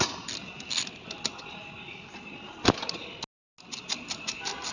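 Hand ratchet clicking as it turns a socket on an engine-bay bolt: a few scattered clicks, one sharp knock about three seconds in, then after a short gap a steady run of clicks at about five a second.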